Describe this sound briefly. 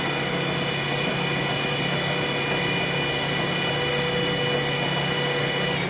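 Mori Seiki NT 4300 DCG turning and milling center running.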